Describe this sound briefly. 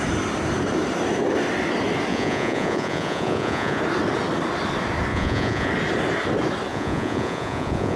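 Cessna 680 Citation Sovereign business jet landing: the steady noise of its twin turbofan engines as it comes in low and touches down.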